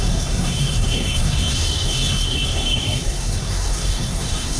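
Pneumatic impact wrench being run on compressed air: a steady hiss of air through the coiled hose over a low mechanical rumble, with a thin high whine from about half a second to about three seconds in.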